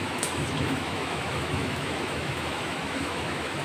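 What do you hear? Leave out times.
Steady rain falling on trees and rooftops, an even hiss with a few sharp drop ticks.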